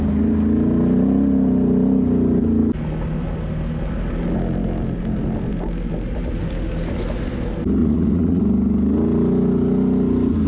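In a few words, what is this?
ATV engine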